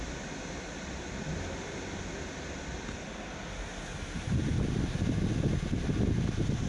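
Steady low rumble and hiss inside a parked car's cabin, growing louder about four and a half seconds in, with a single sharp click near the end.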